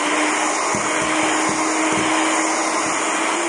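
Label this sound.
hand mixer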